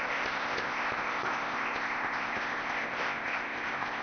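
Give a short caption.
A large audience applauding without a break.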